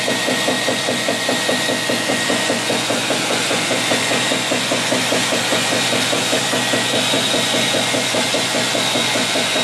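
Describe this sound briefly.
Action Micron Mill wave table running.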